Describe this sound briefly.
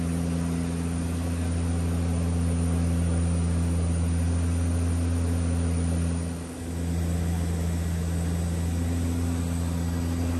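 Steady drone of a DHC-6-300 Twin Otter's two PT6A-27 turboprop engines and propellers heard from inside the cockpit in flight, a deep, even hum with a few steady tones.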